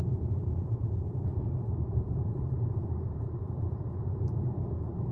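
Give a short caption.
Steady low road and tyre rumble inside the cabin of a Tesla Model Y electric car cruising on a highway.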